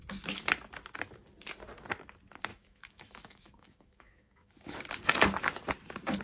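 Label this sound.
plastic bag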